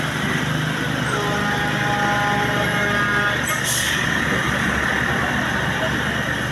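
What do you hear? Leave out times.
Road traffic.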